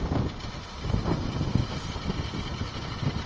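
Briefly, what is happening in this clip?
Fisher-Price toy RC buggy's small battery-powered electric motor and gearbox whirring steadily in low gear, its plastic wheels rolling over rough asphalt as it drives up to the camera.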